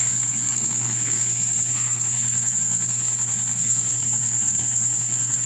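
Pancit canton broth simmering in a pan on a stove, giving a soft even hiss, over a steady high-pitched whine and a low hum.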